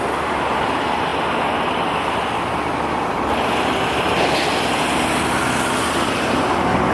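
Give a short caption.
A Boeing 777's twin jet engines on final approach and landing.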